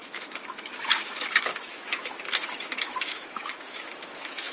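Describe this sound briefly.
Sound-designed water trickling and sloshing gently.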